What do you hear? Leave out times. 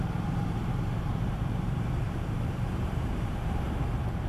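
Motorcycle engine running steadily at road speed, mixed with wind and road noise on the microphone.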